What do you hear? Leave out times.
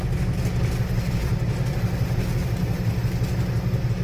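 Diesel locomotive engine running steadily, heard from inside the cab as a deep pulsing drone.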